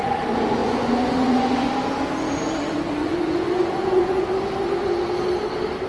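JR East E231-800 series electric commuter train pulling away from a station. Its VVVF inverter and traction motors give a whine of several tones that climbs slowly in pitch as it accelerates, over the rumble of the wheels on the rails.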